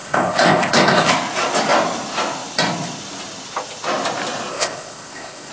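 Aluminum gazebo roof beam being handled and fitted into the frame: a run of irregular metal knocks, clanks and short scrapes, loudest about half a second in and again near the end.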